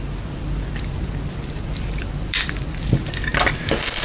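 Handling of a metal guitar pedal and a small allen key: a quiet stretch, then one sharp click about two and a half seconds in, followed by a few lighter clicks and knocks near the end.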